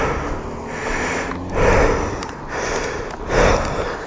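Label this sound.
breathing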